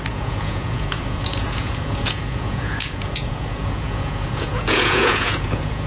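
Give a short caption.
Close-up eating sounds from a soy-marinated raw crab: shell and legs cracked and pulled apart by hand, with many sharp clicks and snaps and the mouth biting and chewing the meat.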